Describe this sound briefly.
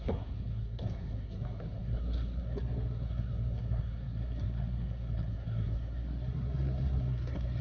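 Range Rover Sport crawling slowly over a loose rocky trail.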